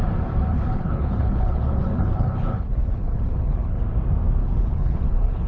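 Road and wind noise of a car in motion, a loud, steady low rumble, with a faint steady hum in it that stops about three seconds in.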